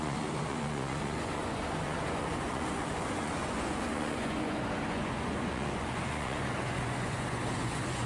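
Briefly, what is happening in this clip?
Steady, loud road traffic with heavy-vehicle engines running, their low engine tones shifting in pitch in steps.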